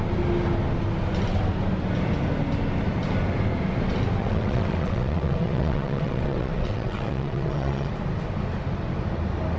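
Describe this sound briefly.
Interior running noise of a MAN Lion's City A22 Euro 6 diesel bus under way on a wet road: a steady low engine drone with tyre noise.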